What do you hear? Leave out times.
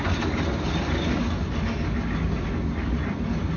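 Steady rumble of a 15-inch gauge miniature railway carriage running along the track, heard from on board, with faint clicks of the wheels over the rail joints.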